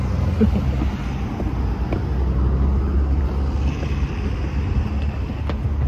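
Steady low rumble of wind and handling noise on a handheld camera's microphone, muffled by clothing rubbing against it, with a short laugh about half a second in.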